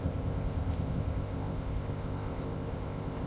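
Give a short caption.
Caterpillar C13 ACERT inline-six diesel of a 2009 NABI 416.15 transit bus, heard from the rear seats inside the bus, running steadily with a deep low drone.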